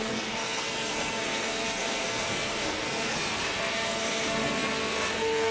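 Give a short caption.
Hydraulic baling press running: a steady humming whine from its motor-driven hydraulic pump.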